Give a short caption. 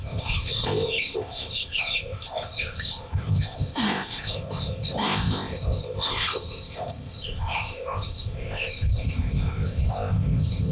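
Chickens clucking and small birds chirping, faint.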